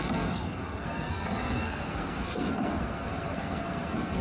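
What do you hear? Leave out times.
Kintetsu commuter train running along the track, heard from inside the front car: a steady rumble with irregular sharp clicks and knocks as the wheels pass over rail joints and points, under a faint steady hum.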